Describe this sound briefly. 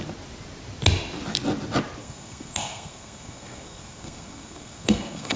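Small screwdriver and pliers prying at the plastic top piece of a flashlight tail-cap switch, which is held in by three plastic tabs.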